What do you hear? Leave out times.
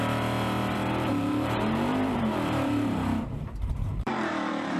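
Drag-racing car's V8 engine running hard at high revs, its pitch rising and falling repeatedly.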